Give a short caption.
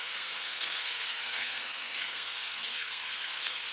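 Sliced ridge gourd frying in hot oil in a metal wok.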